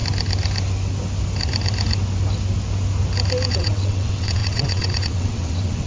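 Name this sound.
clicks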